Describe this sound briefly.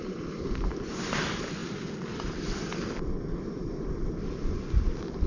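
Wind rumbling on the microphone.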